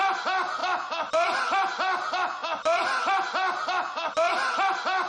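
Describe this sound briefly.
A man's hearty laugh, looped without pause as an unbroken run of repeated bursts of laughter.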